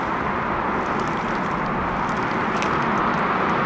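Steady outdoor background hiss with a few faint ticks, while a Tesla Model S creeps away under Smart Summon; the electric car itself is barely heard above it.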